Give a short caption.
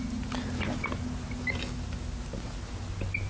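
Light clicks and taps, with a few short high squeaks, as the aluminium sections of a Tormach power drawbar's pneumatic cylinder stack are handled and pressed into line. A faint steady hum runs underneath.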